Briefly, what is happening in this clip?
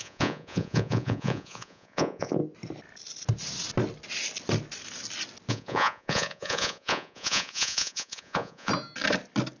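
Close-miked cooking sounds begin after a brief silence: many sharp knocks, taps and clinks of utensils against pots, bowls and boards, with stretches of rustling, noisy food handling.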